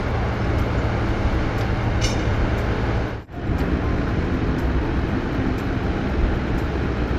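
Steady noise of construction machinery running at a building site, with a short hiss about two seconds in. The sound drops out for an instant near three and a half seconds in, then similar steady machinery noise resumes.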